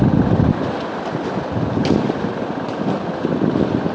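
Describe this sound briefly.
Outdoor city street ambience: indistinct chatter of passers-by over traffic noise, with a few brief knocks and clatters.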